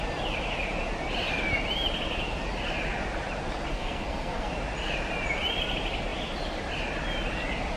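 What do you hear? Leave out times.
Birds chirping.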